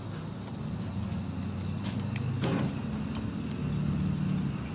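Low steady hum with a few faint ticks, the quiet handling noises of holographic tinsel being wrapped onto a fly hook in a tying vise.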